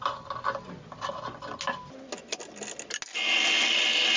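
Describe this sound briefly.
A band saw cutting briefly.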